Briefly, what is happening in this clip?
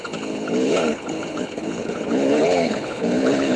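Dirt bike engine accelerating along a trail, its pitch climbing through the gears in several pulls, with easing off between them.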